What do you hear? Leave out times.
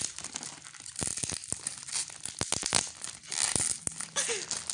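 Thin clear plastic wrap crinkling and tearing as hands pull it open around a bundle of folded underwear. The crackles come irregularly.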